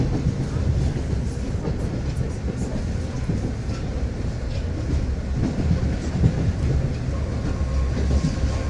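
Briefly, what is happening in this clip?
Rusich articulated metro train running along the track, heard from inside the car: a steady low rumble of wheels and car body with irregular knocks from the rails.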